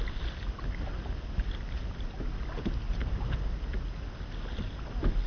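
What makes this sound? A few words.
kayak paddle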